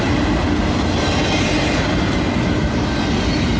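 Double-stack intermodal freight train passing at speed close by: a steady rumble of steel wheels on the rails and the clatter of the well cars going by.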